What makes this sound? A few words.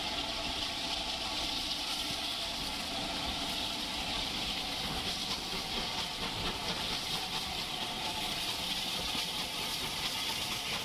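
steam train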